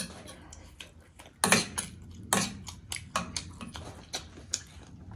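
Close-up eating sounds: chewing a momo dumpling, with wet mouth smacks, and a spoon and fork clinking against a small steel bowl. Together they make a string of sharp clicks, the loudest about one and a half seconds in.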